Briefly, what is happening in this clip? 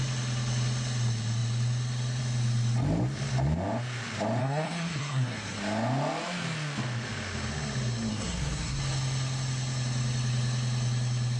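Chevy engine, fitted with new chrome headers and with its catalytic converter removed, idling steadily.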